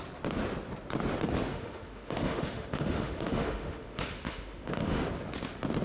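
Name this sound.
fireworks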